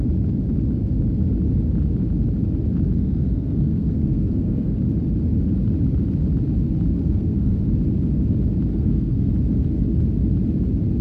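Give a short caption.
Cabin noise of a Boeing 737 airliner on its takeoff roll.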